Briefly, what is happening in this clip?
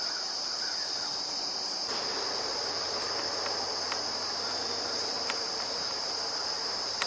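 Dusk insect chorus of crickets: a steady, unbroken high-pitched drone.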